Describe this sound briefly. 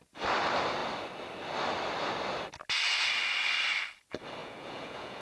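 Breathing through an MBU-12/P pilot's oxygen mask: three long noisy breaths.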